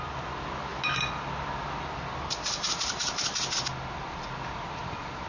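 Two light clinks on a ceramic bowl, each ringing briefly, then a quick patter of crisp ticks lasting about a second and a half as sesame seeds are sprinkled over fried rice in the bowl. A faint steady hum sits underneath.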